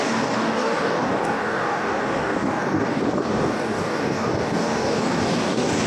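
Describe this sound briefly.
Road traffic on a multi-lane road: a steady rush of tyres and engines that swells as vehicles pass.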